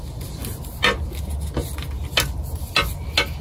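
Scattered light clicks and taps as a white Ethernet patch cable is handled and uncoiled, its plastic plug and coils knocking; one sharper click a little over half a second in, then a few more irregular ones.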